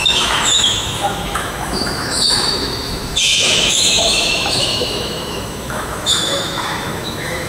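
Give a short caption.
Table tennis rally: the celluloid-type ball clicking off the table and rackets in quick exchanges, with sports shoes squeaking on the court flooring as the players move.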